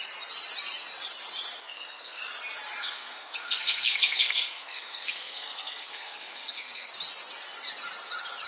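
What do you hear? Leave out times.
Small songbirds chirping and singing fast trills, one phrase after another.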